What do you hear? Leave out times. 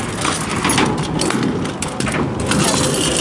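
Kick scooter's wheels rolling on skatepark concrete, with a few clattering knocks as the deck comes down and hits the ground on landings.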